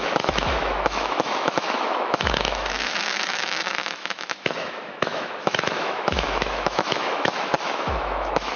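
NICO Penalty 67-shot consumer firework battery firing: a rapid run of sharp launch pops and crackling over a hiss, with a few deep thumps spaced through it.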